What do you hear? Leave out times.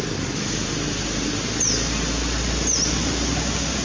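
Steady low rumble of outdoor background noise, with five short, high chirps spread through it.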